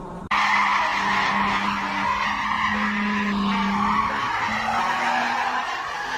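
Car tyres squealing in a long skid, with a steady engine note underneath. It starts abruptly about half a second in and cuts off at the end.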